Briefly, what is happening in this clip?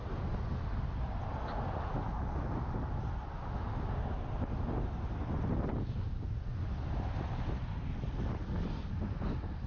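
Wind buffeting the microphone with a steady low rumble, over cars passing on a snowy, slushy road.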